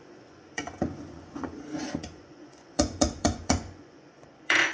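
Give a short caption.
Steel kitchenware clinking and knocking against a steel cooking pot: scattered clinks.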